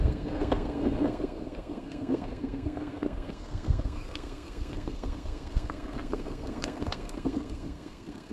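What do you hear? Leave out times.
Mountain bike rolling fast over dirt singletrack.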